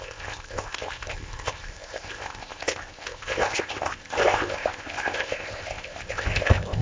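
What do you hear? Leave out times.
Small lake waves lapping and splashing irregularly against a stony shore in the shallows.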